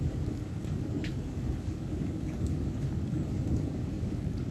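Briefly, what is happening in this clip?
Thunderstorm: rain falling steadily with a low rolling rumble of thunder throughout, and a few sharp ticks of drops.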